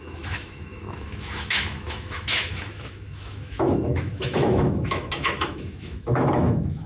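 Steel steering-linkage parts and tools clinking and knocking as they are handled and fitted up to the car's front suspension: a few light clicks, then three heavier clunks in the second half.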